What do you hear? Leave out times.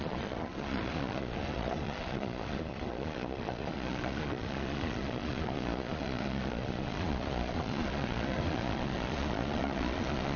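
Freight cars rolling past a grade crossing: a steady, loud noise of steel wheels on rail, keeping the same level throughout.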